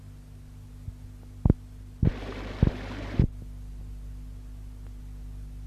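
Steady low hum with four dull low thumps, each about half a second after the last, a hiss between the later ones. Near the end a broad rushing noise comes in.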